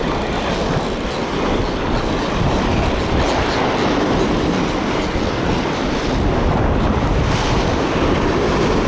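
Wind buffeting the microphone in gusts, over ocean surf washing against the rocks below.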